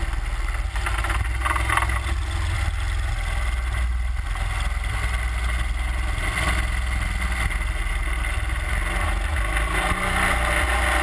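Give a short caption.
31 hp Mud Buddy Hyperdrive surface-drive mud motor running steadily at cruising speed, pushing a jon boat along under way.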